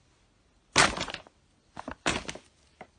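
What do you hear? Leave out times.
A house cat meowing.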